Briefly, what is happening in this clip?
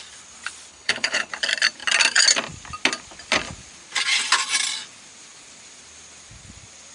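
Glass saucers clinking and being set down on a bamboo slat table.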